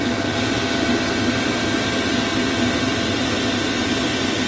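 Chinese diesel air heater running steadily at full heat, its combustion fan and burner making an even rumble with a faint constant whine, heard close up.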